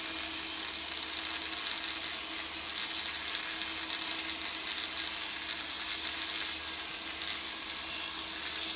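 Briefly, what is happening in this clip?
Electric angle grinder grinding the weld joint of a P22 alloy-steel pipe, running steadily with a high whine.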